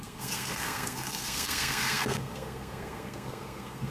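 Cooking water from boiled potatoes poured out of a steel pot into a stainless steel colander in a metal sink: a rushing splash that builds, then stops with a single sharp knock a little over two seconds in.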